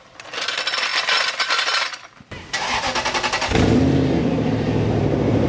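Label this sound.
truck engine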